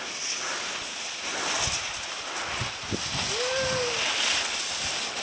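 A snowboard sliding and scraping over packed snow, a steady hiss with some wind on the microphone. About three seconds in there is one short call that rises and falls in pitch.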